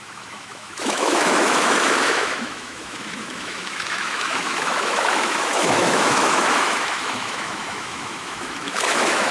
Patmos, Vagia, Griechenland - Meeresstrand, Kies